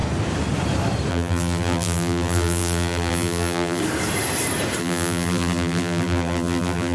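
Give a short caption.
Double-stacked container well cars of a long intermodal freight train rolling past: steady rolling noise of steel wheels on rail.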